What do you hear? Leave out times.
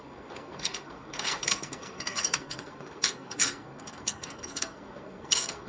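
Bent wire chain links clinking and jangling against each other as they are handled.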